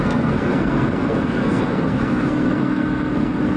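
Steady road and engine noise heard from inside a car cruising along a highway, a constant low hum over tyre rumble.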